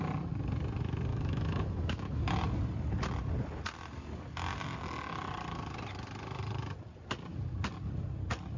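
Motorcycle ride heard on a phone microphone: a steady low rumble of engine and wind, with a series of sharp crackles, more of them near the end.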